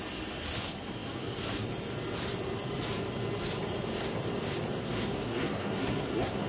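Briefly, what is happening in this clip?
Komori Lithrone L-426 four-colour sheetfed offset press running at speed: a steady loud mechanical clatter and hum from the feeder, gripper chains and cylinders, with a fast even ticking of the sheet cycle.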